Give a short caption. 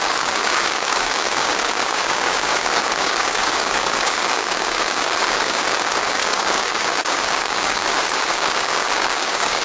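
Steady rain falling on trees, an even hiss with no let-up.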